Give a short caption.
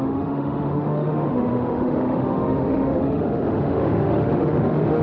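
Tuned Nissan GT-R's twin-turbo V6 at full throttle on track, its pitch climbing and dropping back again and again as it shifts up through the gears, under heavy wind and tyre roar from a camera mounted low outside the car.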